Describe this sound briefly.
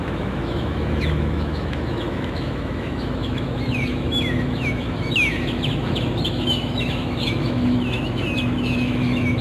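Outdoor ambience in two parts.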